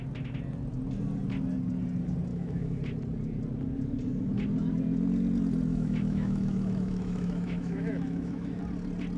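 Audi R8's V10 engine running at low revs as the car creeps past close by, swelling a little about four and a half seconds in and then easing back.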